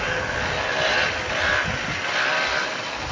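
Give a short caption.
Rokon two-wheel-drive motorcycle's small engine running at a distance as it rides through snow.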